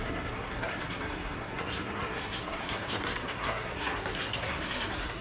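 Roller coaster train climbing a chain lift hill, the anti-rollback ratchet clicking at intervals over the steady rumble of the lift chain, with wind on the microphone.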